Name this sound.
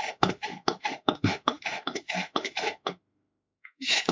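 slime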